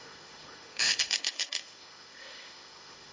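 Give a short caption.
Snail kite calling.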